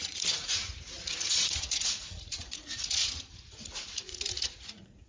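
Plastic clothes hangers with metal clips being pushed along a metal clothing rack: a quick, irregular run of clicks, clacks and scrapes that thins out near the end.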